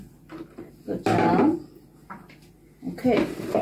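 Two short stretches of untranscribed talk, with a few light knocks of kitchen items being handled.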